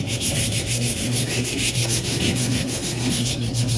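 Oiled 1000-grit sandpaper scrubbed rapidly back and forth over a steel sword pommel in quick, even strokes, several a second, rubbing off surface rust.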